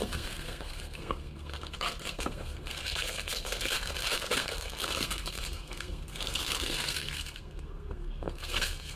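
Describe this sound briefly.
A foil-wrapped trading card pack being torn open and crinkled in the hands.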